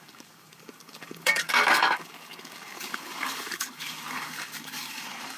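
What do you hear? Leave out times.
A plastic bucket is tipped to pour its contents into a post hole.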